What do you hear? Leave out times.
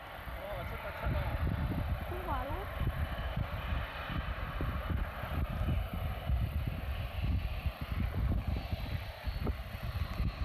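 Wind buffeting the microphone in irregular gusts, over the steady distant hum of an airliner's jet engines as it moves along the runway.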